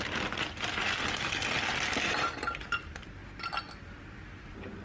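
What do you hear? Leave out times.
Two quick clicks, a cut to silence.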